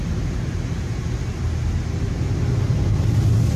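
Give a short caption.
WashWorld Razor Edge touch-free car wash heard from inside the car: a steady low rumble.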